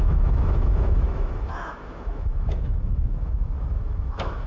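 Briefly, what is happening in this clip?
A steady low rumble, like wind or distant traffic.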